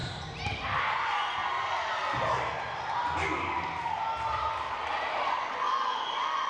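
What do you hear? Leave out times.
Volleyball rally in a gymnasium: the ball being struck and bouncing on the hardwood court, among players calling out and spectators talking and shouting, all echoing in the hall.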